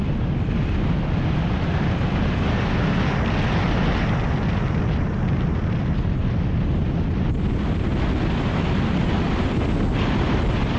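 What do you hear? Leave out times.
Motorcycle engine running steadily at cruising speed, mixed with wind rushing over the microphone.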